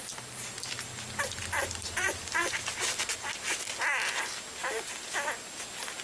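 Two-week-old Soft Coated Wheaten Terrier puppies squeaking and whimpering: a string of short high squeaks, the longest and loudest a wavering whimper about three and a half seconds in, with small clicks and rustles between them.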